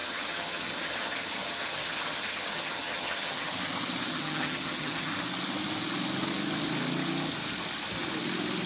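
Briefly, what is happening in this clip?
Whole turkey frying in a deep pot of hot oil: a steady sizzling hiss of bubbling oil.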